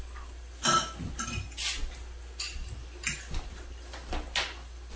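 Metal fork clicking and scraping against a dinner plate several times, the sharpest click about half a second in.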